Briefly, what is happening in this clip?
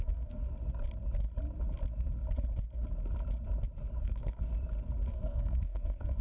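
Mountain bike rolling over a dirt trail, heard from a camera mounted on the bike: a steady low rumble of wind on the microphone and knobby tyre noise, with frequent small knocks and rattles from bumps.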